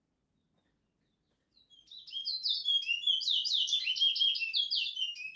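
A towa-towa seed finch singing: a rapid run of high, quickly repeated whistled notes that starts about one and a half seconds in.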